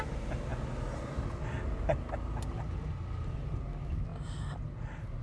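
Steady low rumble of engine and tyre noise inside the cabin of a car driving on a tarred road, with a few faint ticks.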